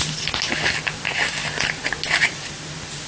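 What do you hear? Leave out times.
Small plastic cosmetic containers being opened and handled over a glass dish: scattered light clicks, taps and scrapes.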